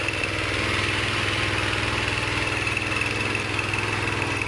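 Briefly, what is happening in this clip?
Small 5.5 hp petrol engine running steadily, driving a horizontal pellet mill.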